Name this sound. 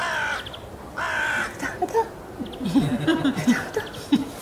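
crow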